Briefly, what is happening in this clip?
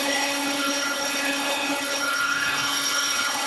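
Fein Multimaster oscillating multi-tool with a triangular sanding pad running and sanding the edge of a laminate stair nosing, a steady motor whine.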